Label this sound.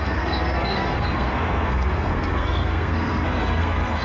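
rumble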